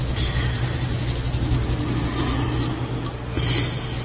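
Colored pencil scratching on paper in rapid, repeated shading strokes, over a steady low hum.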